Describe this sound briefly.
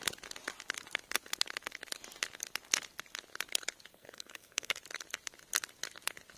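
Embers of a smouldering wood fire crackling: a dense, steady run of small, irregular pops.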